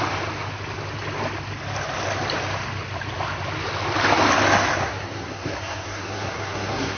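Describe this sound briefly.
Small waves lapping and washing up onto a sandy beach.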